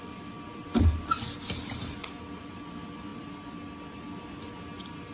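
Hand grommet press brought down once, a loud clunk about a second in as it sets a grommet in the banner, followed by a brief rustle of vinyl sliding on the table and a couple of small clicks near the end.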